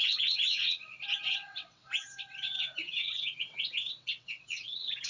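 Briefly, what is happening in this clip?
Many small songbirds chirping and trilling over one another.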